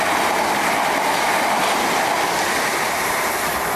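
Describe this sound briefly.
Electric multiple-unit train running on the rails.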